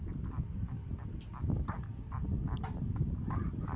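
Shih Tzu–Chihuahua mix puppies chewing and licking a hand right at the microphone: many short, irregular little mouth sounds and puppy noises over the low rumble of handling.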